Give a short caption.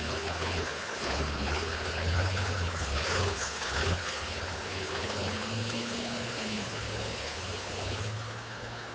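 Large school-bus engines running and revving in uneven surges as the derby buses manoeuvre. A background of voices runs under the engines.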